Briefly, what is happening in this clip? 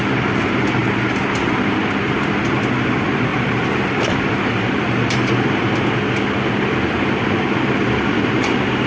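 Steady background drone with a low hum, broken by a few sharp clicks and taps of metal monitor brackets and tools being handled.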